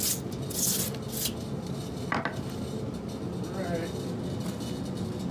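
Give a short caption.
Hand work on a snow-covered log at a homemade sawmill.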